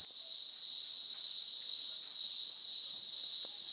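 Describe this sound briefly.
Loud chorus of insects in the forest.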